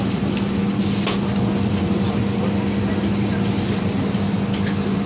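Steady low mechanical hum over a low rumble, broken once by a sharp click about a second in.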